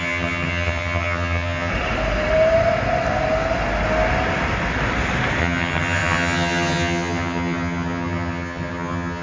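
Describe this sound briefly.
Street traffic by a tram line: a rubber-tyred Translohr tram running past.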